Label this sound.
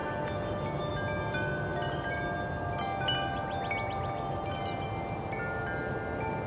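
wind chime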